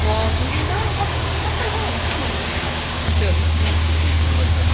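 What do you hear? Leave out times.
Street traffic at a busy city intersection: a steady low rumble of car engines.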